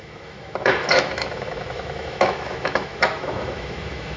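Small metal earthing-strip holding clamps clinking and tapping against each other and the hard floor as they are handled and set down: a handful of light clicks between about a half and three seconds in.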